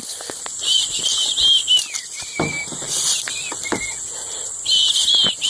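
Footsteps through grass and leaf litter with scattered knocks from handling the phone, under repeated short high chirps from birds.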